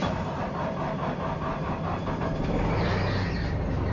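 2002 Bobcat S250 skid steer's diesel engine cranked on the starter in bitter cold after glow-plug preheating, catching about three seconds in and running.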